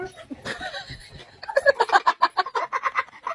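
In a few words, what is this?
kitten and dog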